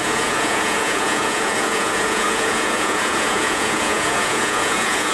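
Handheld hair dryer blowing hot air onto a man's hair, an even rushing hiss that comes on suddenly and runs steadily.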